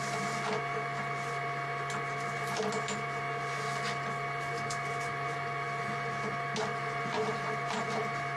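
Steady electrical hum with several constant whining tones from the sewer inspection camera equipment, broken by about seven sharp clicks scattered through, as the push cable is worked through the cast iron drain line.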